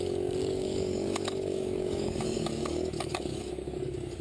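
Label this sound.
dirt bike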